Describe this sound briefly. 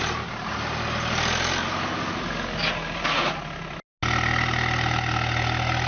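Swaraj tractors' diesel engines working hard under load as they haul loaded trolleys up a muddy slope, a steady heavy engine note.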